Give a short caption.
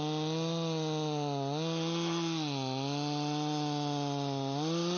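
Stihl two-stroke chainsaw running hard while cutting through a downed dead ash log. The engine note sags and recovers again and again as the chain bites.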